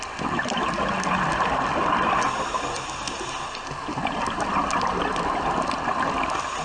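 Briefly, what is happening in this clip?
Scuba diver breathing through a regulator, heard underwater.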